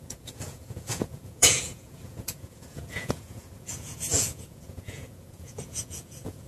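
Two cats at the gap under a door: faint scratching and rustling of paws on carpet and door wood, with two short, breathy puffs, the louder one about two seconds in and another about four and a half seconds in.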